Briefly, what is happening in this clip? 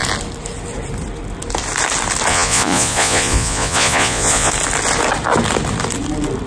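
Plastic bubble wrap crinkling and crackling as it is handled and pulled open by hand, with irregular sharp crackles scattered throughout.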